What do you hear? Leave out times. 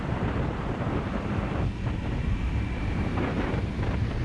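Wind buffeting the microphone of a motorbike moving at speed, over a steady rush of engine and road noise.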